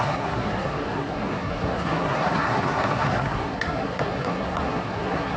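A spoon stirring a thick tomato sauce in a metal sauté pan, with a few light clinks of spoon on pan, over a steady background hum.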